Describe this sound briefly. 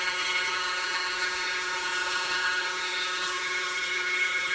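Paint sprayer's motor running with a steady buzzing hum while primer is sprayed; it starts and cuts off abruptly.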